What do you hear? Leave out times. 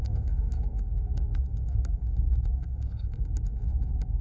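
A steady low rumbling drone.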